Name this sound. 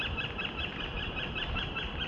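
animal call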